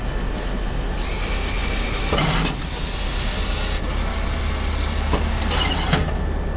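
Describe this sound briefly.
Popiah vending machine running with a steady low hum while it dispenses a wrapped roll.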